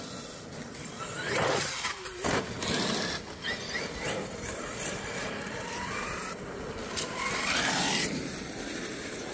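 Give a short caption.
Large-scale RC monster trucks driving on gravel, their motors and tyres running unevenly, with a few sharp knocks.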